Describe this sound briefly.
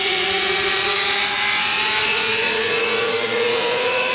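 Sportbike engine at high revs, recorded onboard.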